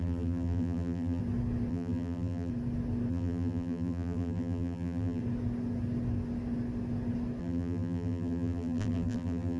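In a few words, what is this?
hum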